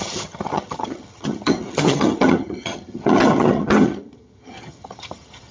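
Cardboard packaging rustling and scraping while steel uprights of a Harbor Freight sawmill are lifted out and laid on a plywood table, with metal clanks and knocks. The loudest handling noise comes about three seconds in.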